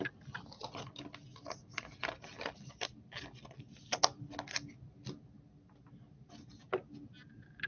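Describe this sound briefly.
Baseball trading cards being flipped through and handled: a faint, irregular run of light clicks and short rustles of card stock.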